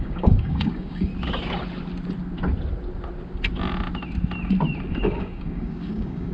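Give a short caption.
Small waves slapping and knocking irregularly against a bass boat's hull, over a steady low hum.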